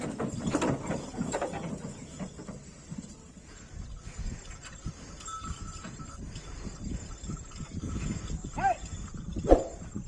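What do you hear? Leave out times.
Ongole bullocks hauling a heavily loaded cart over field stubble: scattered hoof steps and knocks and rattles from the cart.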